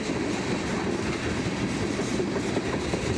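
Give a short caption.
Freight train of tank cars rolling past at close range: loud, steady rumble and clatter of steel wheels on the rails, unbroken throughout.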